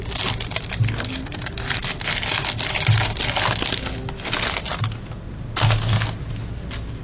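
Foil wrapper of a Topps Chrome baseball card pack being torn open and crumpled by hand: irregular bursts of crinkling and crackling.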